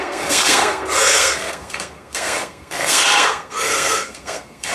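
A weightlifter breathing hard through the mouth while pressing a loaded barbell, a run of short hissing breaths about one a second.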